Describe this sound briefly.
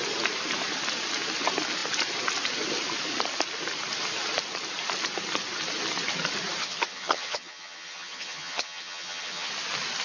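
Rain falling steadily on leaves and leaf litter, with many individual drops striking close by as sharp ticks.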